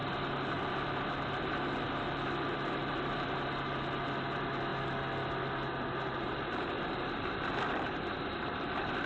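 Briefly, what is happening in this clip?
Motorcycle engine of a CFMOTO 650MT, a parallel twin, running at a steady cruising pace, picked up by a camera mounted on the bike and mixed with wind and road rush.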